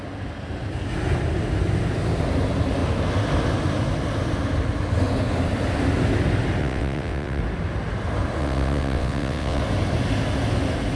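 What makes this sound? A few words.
sea waves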